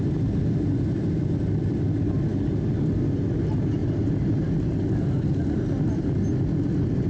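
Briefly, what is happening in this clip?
Steady, loud low rumble of a Boeing 777-200ER's twin jet engines and airflow, heard inside the passenger cabin during the initial climb after takeoff.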